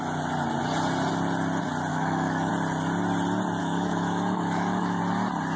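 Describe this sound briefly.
Two lifted pickup trucks' engines revving hard under heavy load as they pull against each other in a tug-of-war.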